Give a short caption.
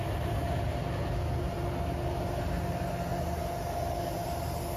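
MBTA commuter train of bilevel coaches rolling past at close range.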